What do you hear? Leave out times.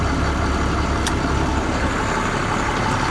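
Diesel engine of a 2008 IC FE school bus being started.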